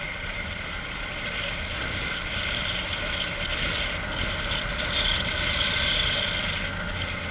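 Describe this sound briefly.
Yamaha XT660's single-cylinder four-stroke engine running steadily as the motorcycle rides along a dirt track, with wind buffeting the microphone.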